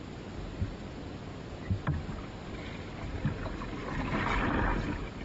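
Water swishing and splashing at a kayak as it is paddled, swelling to its loudest about three and a half to four and a half seconds in. A few sharp knocks, the paddle or gear against the hull, come about a half and one and a half seconds in.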